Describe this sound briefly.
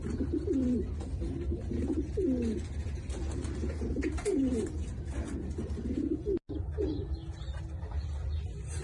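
Domestic pigeons cooing.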